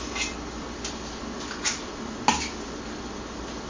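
Metal cookie scoop tapping and scraping against the inside of a steel pot of cookie batter: a handful of scattered light clicks, the sharpest about two and a half seconds in, over a steady low hum.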